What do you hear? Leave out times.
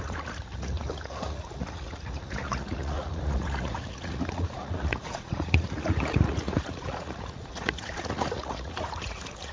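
Paddle strokes splashing and water lapping against an inflatable tandem kayak.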